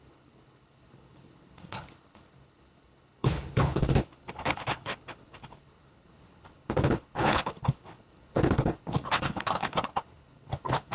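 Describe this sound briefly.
Knife chopping into the husk of a green coconut on a plastic cutting board: a series of sharp chops and thuds.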